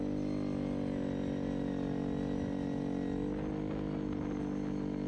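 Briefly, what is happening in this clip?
Kawasaki KFX 700 ATV's V-twin engine running under throttle while riding. Its pitch dips and climbs back several times as the throttle is eased off and reopened, and otherwise holds steady.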